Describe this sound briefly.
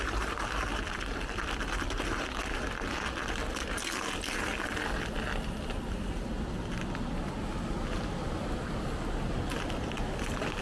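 Street traffic and road noise heard from a moving bicycle.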